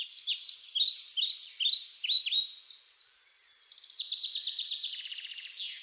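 Birdsong: quick, high chirps repeated over and over, several overlapping, giving way to a rapid trill in the second half.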